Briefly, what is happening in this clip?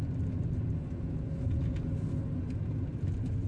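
Car driving along a road: a steady low rumble of engine and tyres, with a few faint clicks.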